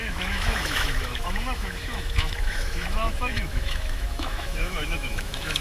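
Double-bladed kayak paddles dipping into calm sea water with light splashes, over a steady low wind rumble on the microphone, with quiet voices talking faintly.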